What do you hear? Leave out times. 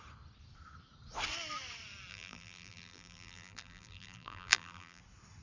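A cast with a fishing rod and reel.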